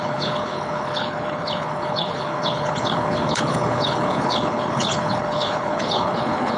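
Short high chirps repeating about twice a second, over a steady faint hum, with one sharp click about three and a half seconds in.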